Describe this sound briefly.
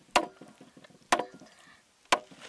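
Chopping with a blade on wood.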